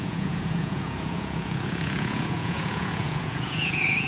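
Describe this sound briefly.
Several quarter midget race cars' small single-cylinder engines running together in a steady drone.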